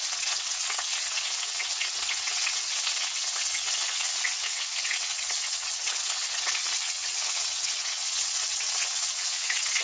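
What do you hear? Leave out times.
Battered chicken pieces deep-frying in hot oil in a wire fryer basket.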